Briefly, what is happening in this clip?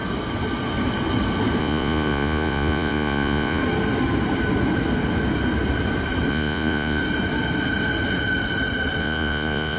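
Siemens Nexas electric multiple unit pulling into the platform.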